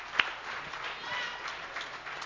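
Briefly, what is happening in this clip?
Audience applauding.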